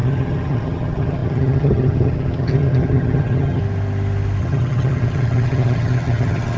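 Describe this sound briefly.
Bobcat L28 articulated loader's diesel engine idling steadily.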